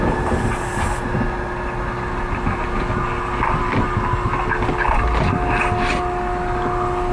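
Steady mechanical hum with a constant tone, a second higher tone joining about five seconds in. A few knocks and thumps, likely from large cardboard boxes being handled, fall between about three and a half and six seconds in.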